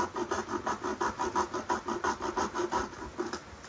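Hand sawing through softwood with a cheap frame saw, its thin blade under tension: quick, even rasping strokes, about five or six a second, that stop about three and a half seconds in. The blade has too much play in it, so the cut wanders.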